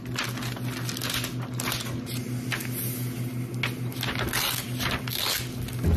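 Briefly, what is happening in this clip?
Layered thermal tattoo stencil paper being handled: a string of short paper rustles, peels and crinkles as the backing comes off and the sheet is smoothed flat on the table by hand, over a faint steady hum.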